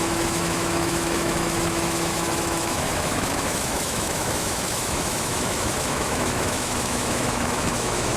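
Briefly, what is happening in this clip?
Model airplane's motor and propeller running in flight, heard from a camera on the plane under heavy wind rush. The motor's pitch shifts up and down in steps several times.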